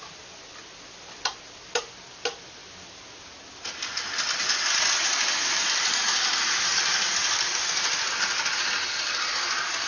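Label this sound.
model train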